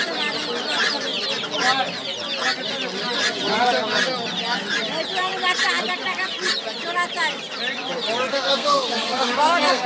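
Many caged chickens clucking and calling over one another without a break, mixed with many quick high peeps from young chicks.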